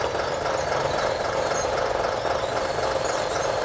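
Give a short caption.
Radio-controlled scale construction machines (bulldozers and excavators) running together while pushing and digging dirt, a steady mechanical whir of their motors and gearing.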